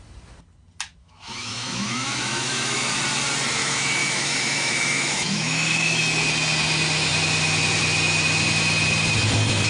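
A click about a second in, then a Festool Pro 5 LTD random orbital sander with its dust extractor starts up and runs steadily with a high whine, sanding a redwood panel with 150-grit Granat paper. It steps up in level about halfway through and runs smoothly without jerking, its replaced bearing flange having cured the earlier fault.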